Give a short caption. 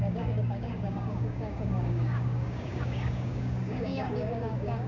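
Several people talking in the background over a steady low hum.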